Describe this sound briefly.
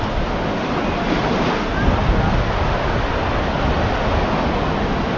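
Baltic Sea surf washing steadily onto the beach, with wind buffeting the microphone.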